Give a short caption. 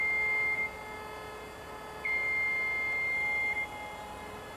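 Genie Z-40/23N RJ battery-electric boom lift working its boom.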